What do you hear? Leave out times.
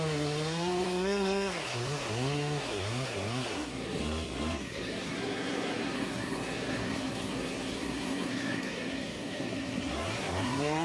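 Two-stroke gas chainsaw bucking a dry maple log into firewood rounds, its engine pitch dipping and recovering as the chain bogs and clears in the cut.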